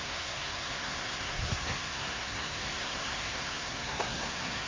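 Steady rushing hiss of small waterfalls spilling into a creek pool, with a couple of faint low thumps.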